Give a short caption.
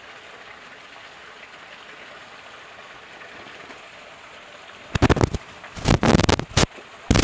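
Steady hiss of running stream water.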